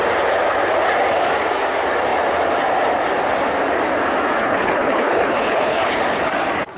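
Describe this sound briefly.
BAE Hawk T1 jets of the Red Arrows taking off in formation, their Adour turbofans running at full power in loud, continuous jet noise that rises and falls in pitch as the aircraft roll past and climb away.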